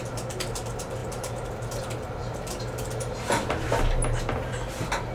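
Typing on a computer keyboard: a run of quick clicks and taps, heavier for a second or two near the end, over a steady low hum.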